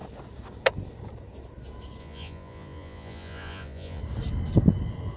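Scratchy scraping and crunching of an Axial SCX24 Deadbolt crawler's RC4WD Scrambler rubber tires clawing up sandy sandstone, with a sharp click about half a second in and two quick knocks near the end.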